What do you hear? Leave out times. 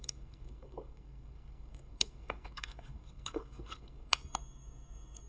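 Small clicks and two knocks from handling an electroluminescent (EL) wire and its battery inverter pack.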